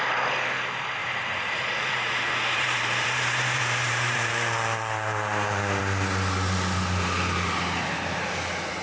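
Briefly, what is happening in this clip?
Agricultural spray plane making a low pass.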